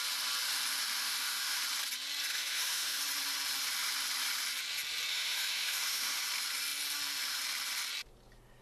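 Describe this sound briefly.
A power tool cutting through the metal of a Nissan 350Z's stock front strut: a steady, high hiss, with the motor's pitch sagging and recovering as it bites into the metal.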